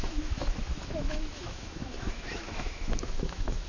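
Scattered light knocks and clicks with brief, faint murmurs of voices over a low rumble.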